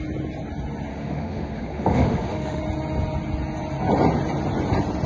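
Hydraulic excavator's diesel engine running steadily at a quarry rock pile, a low rumble with a steady engine tone, swelling louder twice, about one and a half and three and a half seconds in.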